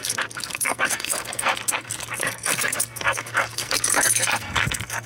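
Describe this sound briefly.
A dog panting and whimpering with excitement, over a dense crunching and clatter of loose stones underfoot.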